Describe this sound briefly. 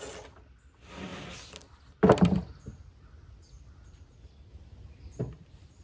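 A freshly cut black walnut slab being handled off the log: two short scrapes of wood sliding on wood.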